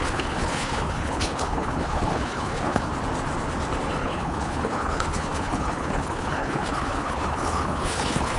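Gloved hands rubbing mustard binder over a slab of pork belly on a wooden cutting board: faint rubbing and smearing, with a few soft clicks, over steady background noise.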